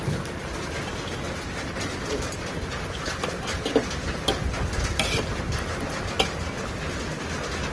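Metal spatula and spoon scraping and clinking against a wok as chicken in a thick spice paste is stirred, with a few sharp clinks in the second half, over a steady hiss.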